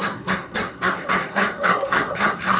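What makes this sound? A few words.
duck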